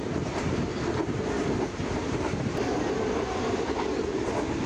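Passenger train running, heard from inside the coach: a steady, loud rumble of the wheels on the rails.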